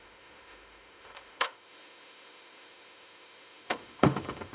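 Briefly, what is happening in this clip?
A door opening and shutting over a steady faint hiss of rain.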